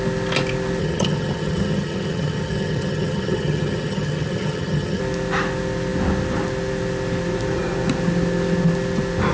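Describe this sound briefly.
Steady electrical hum of several constant tones.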